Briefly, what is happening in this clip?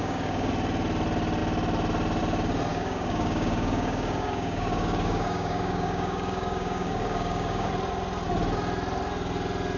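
Briggs gas engine of a KYMRON XH14 mini excavator running steadily while digging.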